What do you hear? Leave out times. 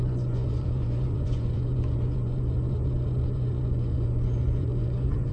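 A steady low hum that does not change.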